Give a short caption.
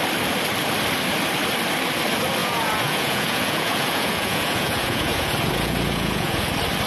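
Fast-flowing floodwater rushing over rocks, a steady noisy wash.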